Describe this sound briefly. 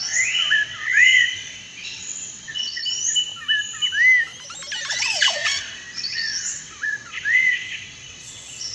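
Birds calling in the trees.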